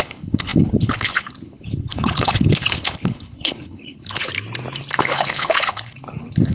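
Water sloshing and splashing in short, irregular bursts, with small clicks and knocks among them.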